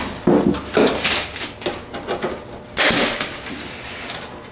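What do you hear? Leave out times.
Staple gun firing staples through woven wire mesh into plywood: a series of sharp snaps, about seven, at irregular intervals.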